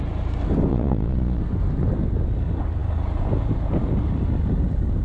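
Honda Grom's 125 cc single-cylinder engine running under way over grass, buffeted by heavy wind noise on the helmet camera's built-in microphone.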